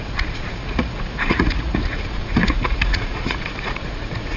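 Scattered light knocks and clatters of fishing gear against a plastic fishing kayak over a low steady wash of water and wind.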